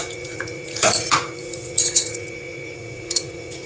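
A spoon clinking and tapping against small bowls, about five light clinks spread over a few seconds, as salt is added to marinating chicken and prawns. A faint steady hum runs underneath.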